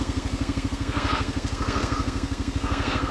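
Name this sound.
motorcycle engine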